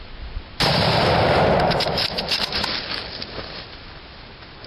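A scoped hunting rifle fires once about a second in: a sudden, very loud shot whose noise lingers and fades slowly over about three seconds.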